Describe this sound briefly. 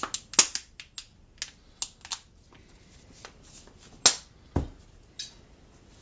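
A run of sharp snaps and clicks as rubber balloons are stretched over the mouths of plastic soda bottles.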